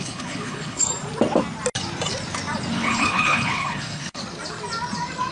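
A rooster crowing once, a drawn-out call of a little over a second near the middle. Two sharp knocks about a second in are the loudest sounds.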